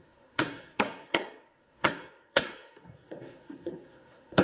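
Rubber mallet striking a wooden block to pound a glued bow tie key down into its mortise: about eight sharp knocks at irregular spacing, two softer taps in the middle.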